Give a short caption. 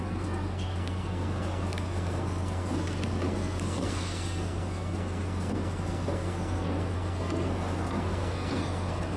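Steady low rumble of outdoor city traffic ambience, even in level throughout, with a few faint scattered clicks and knocks.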